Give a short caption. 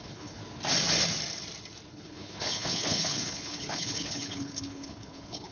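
Industrial lockstitch sewing machine stitching a fabric strip, running in several short spurts over the steady hum of its motor.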